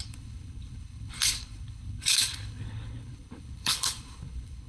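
Small retractable tape measure handled and pulled out, giving short sharp clicks and zips: one about one and a half seconds in, a louder pair a second later, and another pair near the end.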